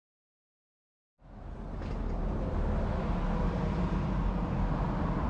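Silence for about a second and a half, then a steady outdoor rumble, heaviest in the low end, fades in and holds, like road traffic or wind on the microphone.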